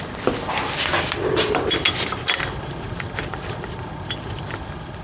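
Metal hand tools clinking and clanking as they are handled, with a few sharp metallic clicks that ring briefly, the loudest about two and a half seconds in.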